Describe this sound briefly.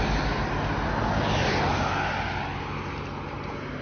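Road traffic on a multi-lane highway.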